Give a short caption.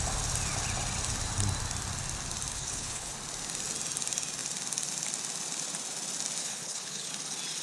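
Wind buffeting the microphone outdoors.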